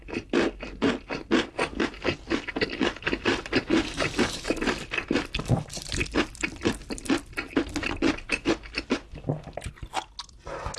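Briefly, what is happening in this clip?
Close-up crunching and chewing of crispy honey-glazed fried chicken, a fast run of crisp chewing strokes broken by a few short pauses.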